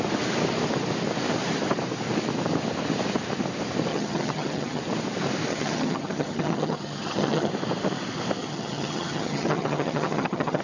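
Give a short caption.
Steady rush of sea water along a boat's hull, mixed with wind buffeting the microphone.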